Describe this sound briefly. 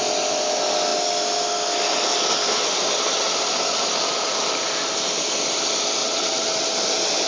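Pressure washer running steadily, its motor whine mixed with the hiss of water spraying onto the fins of an air conditioner's outdoor unit to wash out the dirt.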